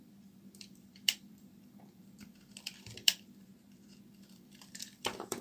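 Dry bar soap being cut with a blade: two sharp, crisp snaps as pieces break off, the first about a second in and the second about two seconds later, then a short run of crackly scraping as flakes are cut away near the end.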